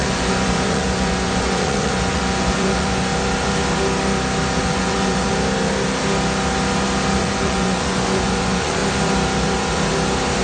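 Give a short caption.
Boat's inboard engine running steadily at cruising speed, heard from inside the cabin as a constant drone.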